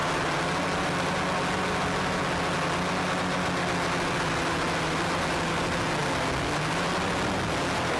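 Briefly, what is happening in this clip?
Flexify multirotor drone's motors and propellers humming steadily over a rushing noise as heard from its onboard camera.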